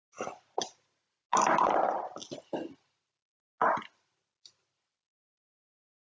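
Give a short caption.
Backgammon pieces and dice on a board: checkers clicked down in short groups of taps, and dice clattering as they are thrown and roll.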